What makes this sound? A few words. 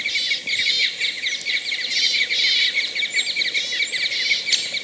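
crossbill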